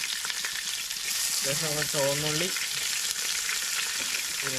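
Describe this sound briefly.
Shallots frying in hot oil in a wide pan, a loud steady sizzle as they are stirred.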